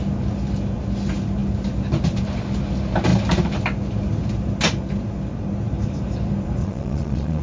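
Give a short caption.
Steady hum of an airliner cabin during boarding.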